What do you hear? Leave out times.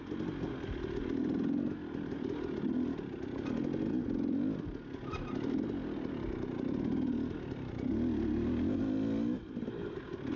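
Dirt bike engine being ridden hard over an enduro trail, its pitch rising and falling continuously as the throttle opens and closes.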